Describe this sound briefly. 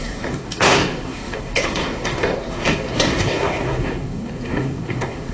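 Wooden toy train track and pieces knocking and clacking as they are handled, in irregular clicks with a few sharper knocks. A steady low hum runs underneath.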